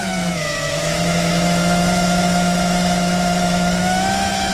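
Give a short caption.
Racing quadcopter's brushless motors and propellers whining, picked up by the camera on board.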